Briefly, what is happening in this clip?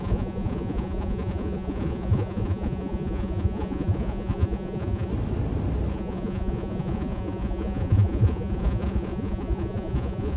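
Steady drone of a Cessna 208 Caravan's PT6A turboprop engine and propeller, heard inside the cabin on approach to land. It is a loud, unchanging rumble with a low hum running through it.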